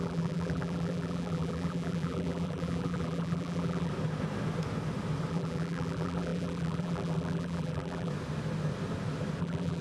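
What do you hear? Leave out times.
Gravity-fed waste-oil burner running on oil, with a 12-volt car blower forcing air into the flame: a steady roar with an even low hum underneath.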